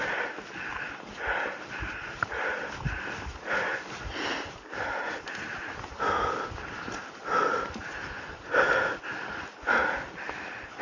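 A mountain biker breathing hard and rhythmically close to the microphone while pedaling, each breath a noisy swell every half second to a second.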